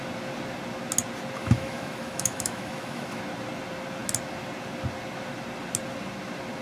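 Sharp clicks at a computer, several coming in quick pairs, spaced out by a second or more. There are two soft low thumps, and a faint steady hum underneath.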